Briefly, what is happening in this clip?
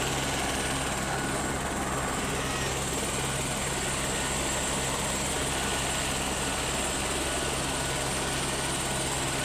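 Light turbine helicopter running on the ground with its main rotor turning: a steady low rotor hum with a thin, high turbine whine over it, unchanging throughout.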